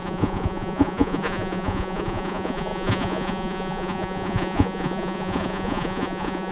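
Marker pen writing on a whiteboard: a faint run of short, irregular scratchy strokes as words are written out.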